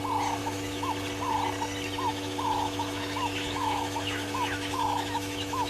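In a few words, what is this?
animal call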